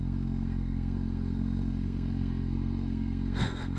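Kawasaki Z750R's inline-four engine idling steadily, with a brief sharper sound near the end.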